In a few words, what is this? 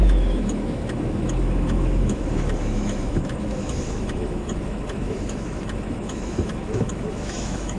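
car ticking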